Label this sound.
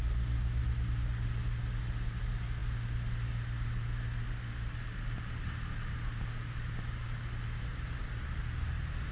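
street ambience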